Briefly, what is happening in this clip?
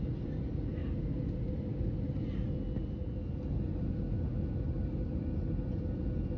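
Airbus A320 cabin noise on final approach: a steady drone of engines and airflow with a steady hum.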